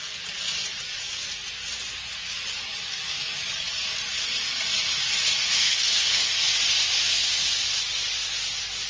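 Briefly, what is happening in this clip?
Model trains running on the layout's track: a steady hiss of small wheels rolling on the rails and their little electric motors running.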